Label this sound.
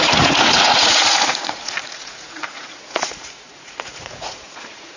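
bicycle tyres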